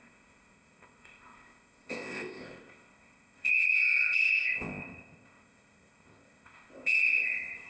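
Karate referee's whistle blown in two short shrill blasts back to back, then once more about three seconds later, signalling during a kumite bout. A short noisy burst comes about two seconds in, before the first whistle.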